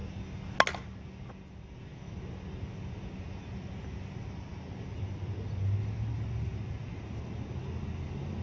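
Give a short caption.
A Miken Freak Platinum 12 composite slowpitch softball bat hitting pitched softballs.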